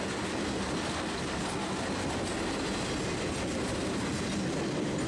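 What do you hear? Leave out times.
Intermodal freight train of double-stack well cars rolling past at close range: a steady rumble of steel wheels on rail with clickety-clack over the rail joints.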